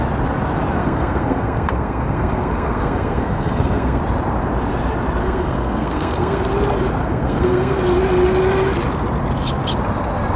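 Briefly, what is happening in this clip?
35-turn brushed electric motor and geared drivetrain of an Axial Honcho RC crawler whining as it crawls over woodland ground, the pitch wavering up and down with the throttle, with scattered clicks and crackles.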